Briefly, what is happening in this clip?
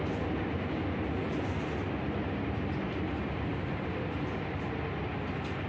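MTR M-Train electric metro car heard from inside, running and braking into a station: a steady rumble of wheels and running gear, with a motor whine that falls in pitch as it slows.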